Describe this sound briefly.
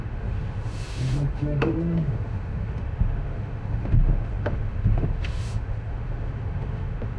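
Laminated chipboard top panel being fitted onto its dowels and pressed down onto the cabinet sides.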